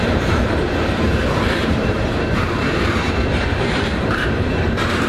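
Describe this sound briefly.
BNSF ballast train's hopper cars rolling past, a steady noise of steel wheels on jointed rail.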